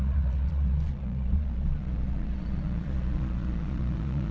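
Supercar engine idling steadily at close range, a low, even note.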